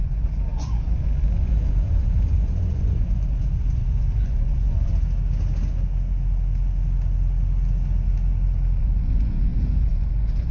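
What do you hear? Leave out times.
Steady low rumble of a double-decker bus's engine and running gear, heard from inside on the upper deck while it drives along.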